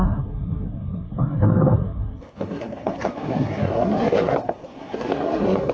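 Skateboard wheels rolling on rough concrete, a gritty rumble with small clicks, and one heavy low thump about one and a half seconds in. After a brief gap the rolling rumble goes on.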